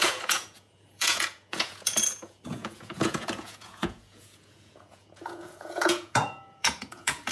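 Metal spoon scraping and knocking against a plastic food-processor bowl as minced meat is scooped out, in a series of short, uneven clatters.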